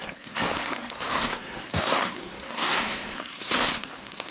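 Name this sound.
footsteps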